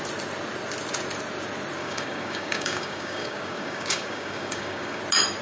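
A metal spoon clinking and scraping against a bowl a few times, with one sharper clink about five seconds in, over a steady background hum.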